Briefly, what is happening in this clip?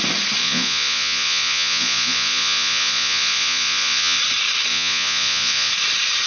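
Chicken breasts sizzling steadily in a non-stick frying pan on a portable gas stove.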